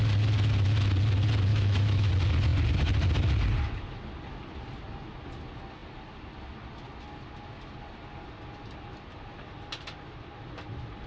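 Super Gas drag car's engine heard from inside the cockpit, running very loud and steady, then dropping away sharply about three and a half seconds in. What remains is a much quieter steady rumble with a thin, steady whine.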